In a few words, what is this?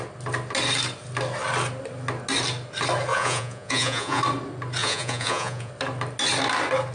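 ladle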